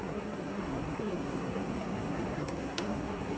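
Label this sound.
room tone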